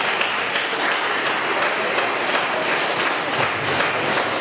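Audience applauding steadily, welcoming a speaker who has just been called up to the microphone.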